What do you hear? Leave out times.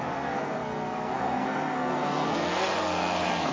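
Small hovercraft engine running loud, recorded on board, its revs rising and falling with the throttle.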